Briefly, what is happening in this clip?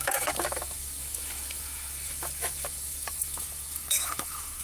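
Food sizzling as it fries in a pan.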